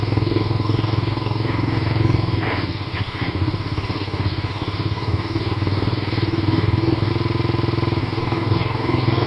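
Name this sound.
motorcycle engine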